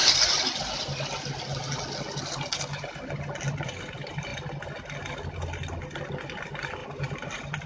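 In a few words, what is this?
cooking pot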